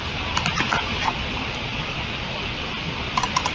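Computer keyboard keystrokes: a few separate clicks about a second in, then a quick run of about six near the end, over a faint steady hiss.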